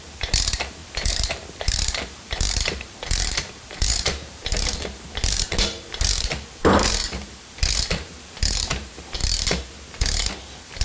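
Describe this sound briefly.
Socket ratchet on a long extension swung back and forth to run a nut down a cylinder head stud.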